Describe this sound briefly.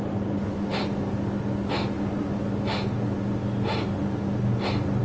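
Kapalbhati breathing.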